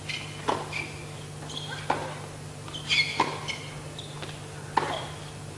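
Tennis rally: racket strings striking the ball back and forth, a sharp pock roughly every second and a half, four times, with short high squeaks of tennis shoes on the court between hits.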